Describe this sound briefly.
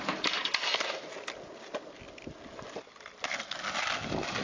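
Skateboard wheels rolling over rough asphalt, with repeated clacks of the board's tail and deck snapping and landing as tricks are tried.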